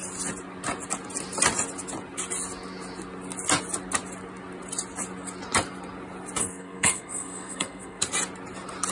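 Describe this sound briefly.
Painted wooden panels clacking against one another as they are flipped through by hand in a plywood crate.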